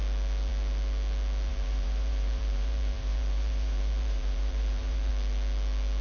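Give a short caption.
Steady electrical mains hum, a constant low hum with a ladder of overtones and a faint hiss, unchanging throughout.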